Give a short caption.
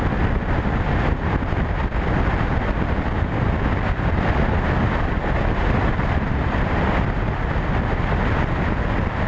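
Steady wind rushing over the microphone of a camera on a motorcycle at highway speed, with the motorcycle's running and road noise underneath.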